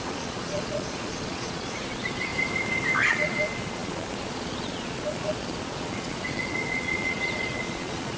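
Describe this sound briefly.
A bird calling over a steady outdoor hiss.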